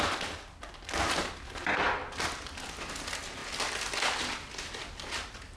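Plastic wrapping and cardboard trays of marshmallow Peeps being crinkled and crushed by hand in irregular bursts, loudest near the start and just before two seconds in.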